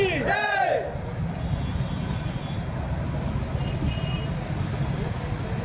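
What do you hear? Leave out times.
Several motorcycle engines running at low speed in a slow-moving rally, a steady low rumble.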